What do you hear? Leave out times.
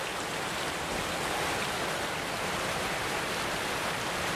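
Heavy downpour in a flash rainstorm, rain pouring steadily onto a flooded concrete driveway and yard with a constant hiss and splash.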